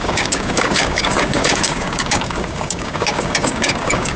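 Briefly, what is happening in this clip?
A vehicle driving on a rough dirt road, heard from inside the cab: the engine runs under the crunch of tyres on dirt and gravel.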